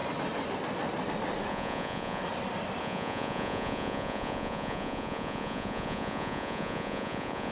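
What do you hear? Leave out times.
Mixed manifest freight train passing close by, its cars' steel wheels rolling and clacking along the rails in a loud, steady din.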